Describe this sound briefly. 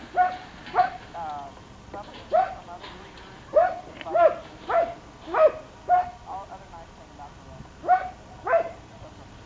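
A dog barking repeatedly.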